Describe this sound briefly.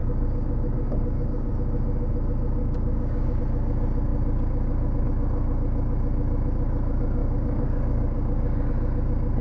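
Steady low mechanical hum inside a car's cabin with the ignition on, broken by two short clicks.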